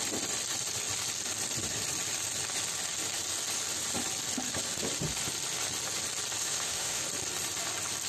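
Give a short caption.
Hot oil sizzling steadily on a flat tawa as halved raw bananas shallow-fry in it.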